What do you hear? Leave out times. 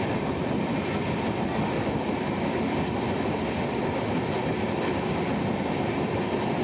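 Passenger express train running through a station without stopping, its coaches passing close by at speed: a steady, loud roar of steel wheels rolling on the rails with clickety-clack over the rail joints.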